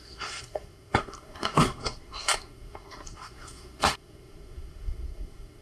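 A sheet of sticker paper is handled and slid into place on a paper trimmer. The paper rustles softly, and there are four sharp clicks and taps, the loudest about one and a half seconds in.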